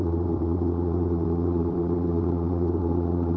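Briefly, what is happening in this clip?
Cabin drone of a De Havilland Canada Dash 8 Q400's Pratt & Whitney PW150A turboprop and six-blade propeller, heard from a seat beside the propeller.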